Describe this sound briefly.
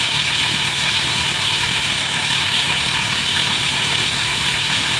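Ford Ranger PX3's 3.2-litre five-cylinder turbo diesel idling steadily, heard close up from the open engine bay.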